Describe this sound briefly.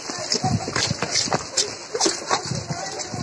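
Footsteps on a muddy dirt road: many irregular short steps, with children's voices faint in the background.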